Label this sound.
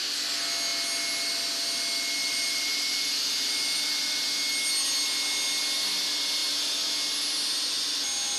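table saw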